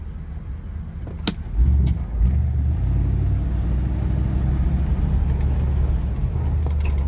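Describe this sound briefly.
A 1964 Pontiac Parisienne's engine running while the car is driven, heard from inside the cabin over a steady low rumble of road noise.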